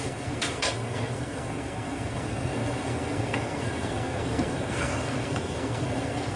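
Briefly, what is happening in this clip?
Metal spatula clanking and scraping against a large metal wok in irregular strokes while stirring garlic frying in oil, with a steady sizzle underneath.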